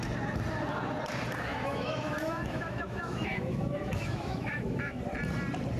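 Players and onlookers shouting and calling over one another during a volleyball rally, with a sharp hit of the ball at the net right at the start.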